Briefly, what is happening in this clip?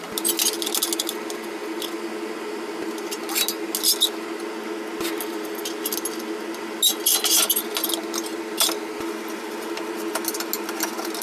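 Scattered light metallic clinks and knocks from sheet metal, a wooden stick and a locking-plier clamp being handled on a perforated steel work table, over a steady hum.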